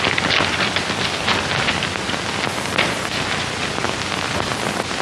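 Steady hiss of an old film soundtrack, with scattered faint clicks and crackles.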